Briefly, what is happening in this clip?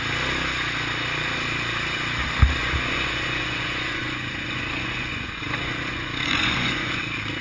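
Sport ATV's single-cylinder four-stroke engine running under fairly steady throttle on a dirt trail.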